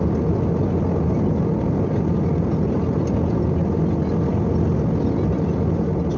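Steady cabin noise inside an Airbus A321 airliner in cruise flight: an even, low rumble of the engines and the air streaming past the fuselage, unchanging throughout.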